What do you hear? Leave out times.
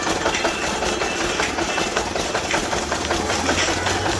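Sugarcane juice crusher running, its rollers squeezing cane with a rapid, steady mechanical clatter.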